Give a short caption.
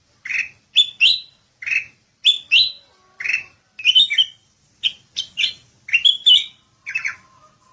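Kutilang emas bulbul singing hard and without pause.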